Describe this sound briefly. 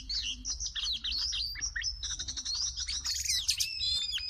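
Oriental magpie-robin singing: a continuous run of varied whistles, warbles and chirps.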